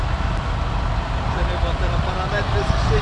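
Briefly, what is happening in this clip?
A Deutz-Fahr Warrior tractor's diesel engine labouring under load as it hauls a full silage trailer up onto a maize silage clamp.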